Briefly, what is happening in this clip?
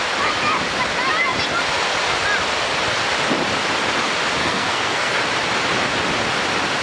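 Surf breaking on a beach: a steady rushing noise of waves and white water.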